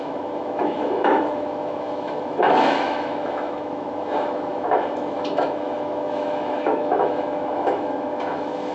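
Scattered clicks and knocks of brass and plastic valve parts being handled and fitted into a concealed shower valve body. The loudest clack comes about two and a half seconds in, and there is a steady hum underneath.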